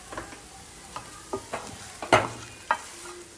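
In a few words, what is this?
spatula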